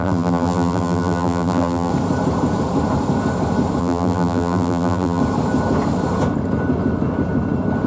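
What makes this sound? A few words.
washing machine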